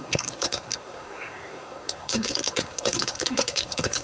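Typing on a computer keyboard: a few scattered keystrokes, then a quick run of keystrokes from about two seconds in.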